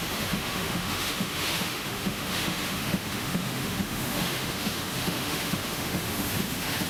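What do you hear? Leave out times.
Heavy thunderstorm rain and wind beating on a moving car, heard from inside the cabin, with wind noise on the microphone. A steady loud rush with frequent short hits.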